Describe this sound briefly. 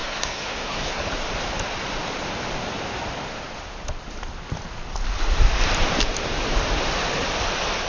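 Lake waves breaking and washing on a sand shore, the surf swelling and fading in surges, with wind.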